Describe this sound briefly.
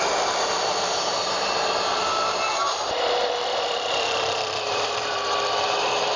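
8-inch sliding miter saw (TNT TSC-0815L) running at full speed and cutting across a wide wooden board: a steady motor whine mixed with the blade rasping through the wood, the pitch wavering slightly as the blade takes the cut.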